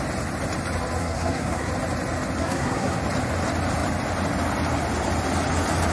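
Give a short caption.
Yanmar AW70GV crawler combine harvester running while cutting rice: a steady diesel engine drone mixed with the noise of its threshing machinery, slowly growing louder as the harvester comes closer.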